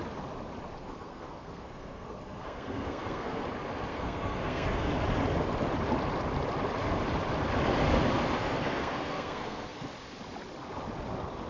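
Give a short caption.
Ocean surf.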